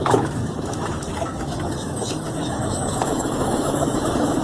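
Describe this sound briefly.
Domestic pigeons' wings flapping as the flock comes down to land, a soft rustling whir.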